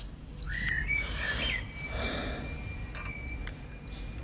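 Garden birds chirping briefly about a second in, over a low wind rumble on the microphone. Around two seconds in comes a soft rushing hiss as a long gas lighter sets a solid-fuel tablet alight under a small hobby steam engine's boiler.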